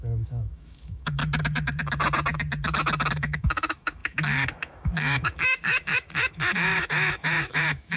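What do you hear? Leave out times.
Duck quacking in long, rapid strings of calls, several runs broken by short pauses.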